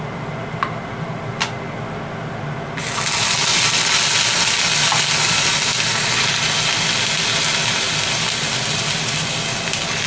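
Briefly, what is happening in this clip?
Sausages sizzling in a hot cast iron skillet.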